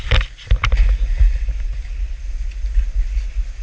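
A snowboard scraping and thudding on packed snow several times in the first second as the rider spins frontside and lands. Then the board runs steadily over the snow with a low rumble, and wind buffets the action camera's microphone.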